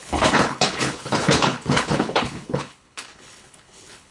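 Books and clothing being handled as a fallen book is retrieved: a dense run of knocks, thumps and rustles for about three seconds, then a single click.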